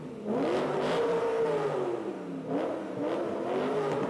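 BMW E93 M3's 4.0-litre V8 free-revving through a Meisterschaft GT exhaust with SR pipes. There is one long rev about half a second in that climbs and falls back, then two quicker blips in the second half.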